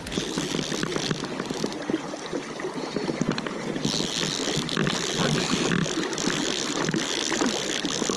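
Handling noise close to the microphone: irregular clicks and knocks with rubbing as the fisherman's knit sleeve and hand work a fly rod and reel.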